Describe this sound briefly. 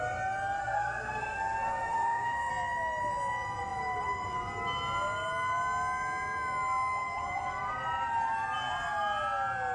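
Many fire truck sirens wailing together, their rising and falling tones overlapping, some in long slow sweeps and others in quick ones.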